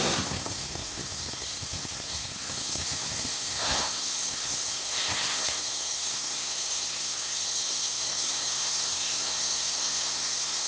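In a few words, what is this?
tyre valve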